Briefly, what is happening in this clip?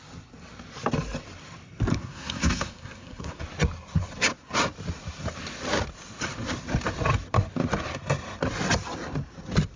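Cardboard box flaps scraping, rustling and knocking as they are pushed and folded shut from inside the box, with irregular sharp knocks among the rubbing.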